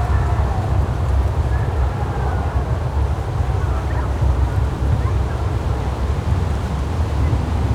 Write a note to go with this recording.
place revisited, warm early autumn afternoon, light breeze in the poplars, (Sony PCM D50, DPA4060)